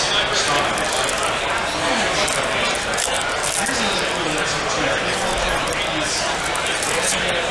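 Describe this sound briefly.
Steady chatter of many voices in a large hall, with light clicks and rustles of trading cards being handled and stacked.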